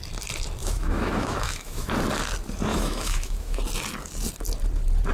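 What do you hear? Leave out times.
Dry, crunchy soap shavings and small soap cubes being crushed and rubbed between the fingers: irregular sharp crackles and crunches.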